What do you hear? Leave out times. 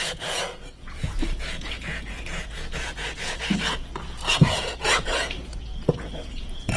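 Kitchen knife slicing sturgeon fillet on a wooden chopping board: irregular scraping strokes of the blade through the flesh and against the board.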